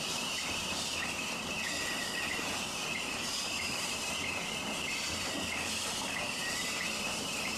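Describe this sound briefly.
Scythe blade being ground on a large round grindstone.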